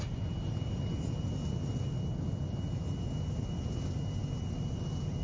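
Jet airliner's landing rollout heard from inside the cockpit: a loud, steady low rumble of the engines and the wheels on the wet runway, with a thin steady high whine.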